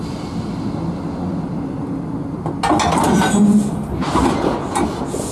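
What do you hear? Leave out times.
Two Class 321 electric multiple units coupling.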